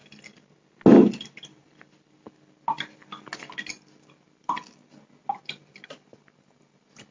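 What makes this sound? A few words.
spoon and strainer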